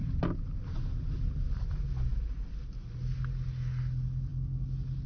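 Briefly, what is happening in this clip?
Dodge Charger R/T's HEMI V8 heard from inside the cabin while driving slowly, its pitch rising and falling with light throttle several times.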